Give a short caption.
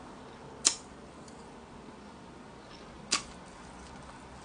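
A person chewing a mouthful of burger with the mouth mostly closed.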